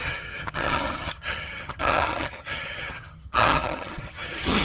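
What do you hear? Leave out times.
An orienteer running hard and panting.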